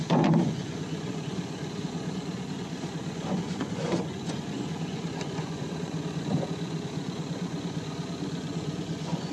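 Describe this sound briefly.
Scattered knocks and clunks of a trotline being hauled in and handled aboard a small boat.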